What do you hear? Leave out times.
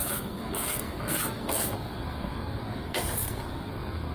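Socket ratchet wrench clicking in quick runs as bolts are turned down.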